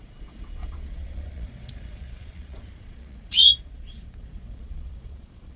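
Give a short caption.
Goldfinch × canary hybrid (mule) giving short, sharp high-pitched chirps.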